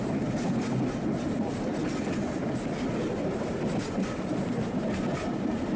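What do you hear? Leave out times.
Heritage railway train running along the track.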